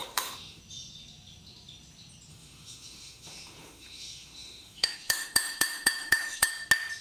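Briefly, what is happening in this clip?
Round aluminium bar striking a steel gearbox shaft from a scooter's final drive.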